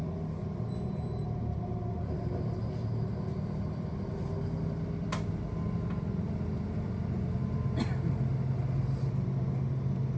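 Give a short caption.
Inside a moving city bus: a steady low rumble from the drive and the tyres on the road, with a faint whine that slowly slides up and down in pitch as the bus speeds up and slows.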